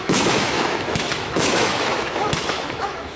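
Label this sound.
fireworks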